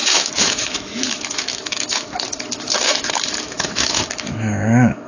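Foil wrapper of a Pokémon trading card booster pack being torn open and crinkled, then the cards pulled out and handled, a dense crackling throughout.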